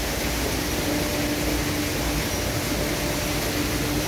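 A motor running steadily, a constant low hum over an even hiss.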